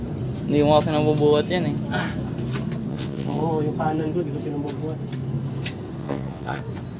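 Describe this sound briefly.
Short bursts of a man's wordless voice.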